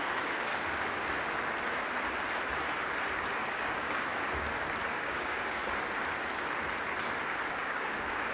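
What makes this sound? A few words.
audience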